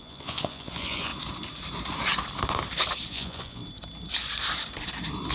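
Handling noise from a paperback book being opened: the cover and pages rustle and scrape, with one sharp knock near the middle.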